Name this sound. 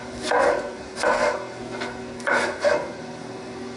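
knife chopping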